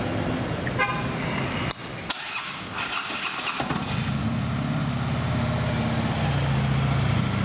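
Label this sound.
motorcycle engine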